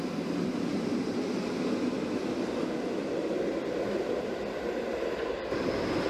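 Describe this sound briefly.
Electric trams running on steel rails through an underground station: a steady rolling rumble with a thin, high wheel squeal on top.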